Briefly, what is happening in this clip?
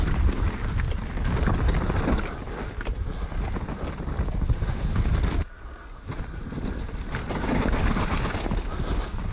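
Mountain bike riding down a rough, stony trail, heard close up on an action camera: a continuous rumble and rattle of tyres over loose rock and of the bike's chain and frame, with wind on the microphone.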